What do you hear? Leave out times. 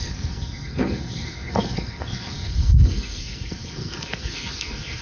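Crema being stirred with a wooden spoon and a fork in a stainless steel bowl: a few soft knocks.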